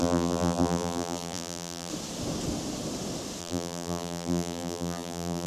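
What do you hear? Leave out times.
Thunder.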